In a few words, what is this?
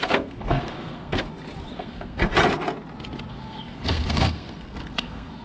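utility knife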